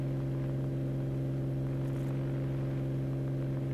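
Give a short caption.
Beechcraft Bonanza F33's piston engine and propeller droning steadily at constant power, heard from inside the cockpit.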